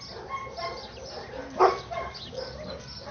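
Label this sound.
dog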